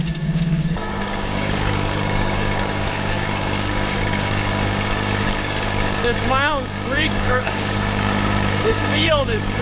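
Tractor engine running steadily while it pulls a 4-row planter, heard first close to the planter and, after a change about half a second in, from the operator's seat. A man's voice rises and falls briefly, without clear words, a little past the middle and again near the end.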